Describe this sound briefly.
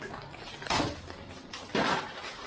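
Cookware clattering.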